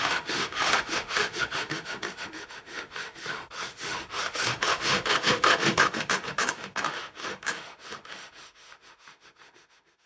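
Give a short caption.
Wood being filed by hand.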